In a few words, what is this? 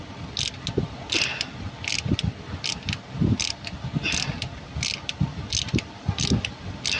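ratchet wrench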